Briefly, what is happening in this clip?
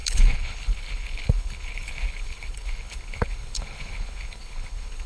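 Scattered clicks and knocks of steel fishing pliers and hand handling while a lure is worked out of a trout's mouth.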